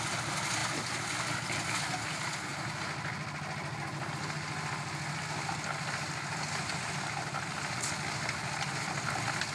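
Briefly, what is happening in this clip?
Engine of a small portable drum concrete mixer running steadily while its drum turns.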